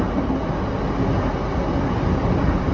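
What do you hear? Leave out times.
Running noise inside a JR E233-7000 series electric commuter train at speed: a steady rumble of wheels on the rails.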